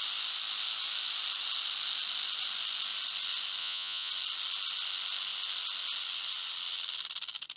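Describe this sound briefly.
A snake's long, steady hissing buzz.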